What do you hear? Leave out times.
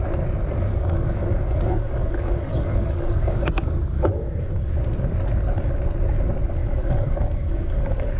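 Ride noise of a mountain bike climbing a dirt and gravel track, heard from the bike: a steady low rumble of tyres and frame, with scattered small clicks and rattles.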